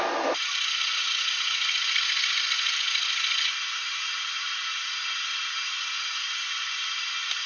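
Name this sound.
blade sharpening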